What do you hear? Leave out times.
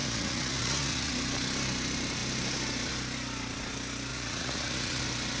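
4x4 ATV engine running steadily under way on a rough track.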